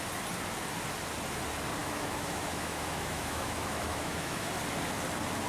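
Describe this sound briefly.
Shallow river water rushing over rocks in a rocky riffle: a steady, even rush.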